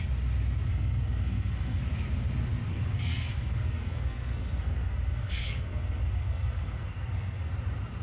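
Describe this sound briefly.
Reef aquarium equipment humming steadily.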